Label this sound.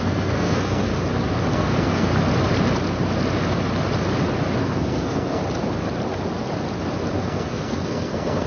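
tugboat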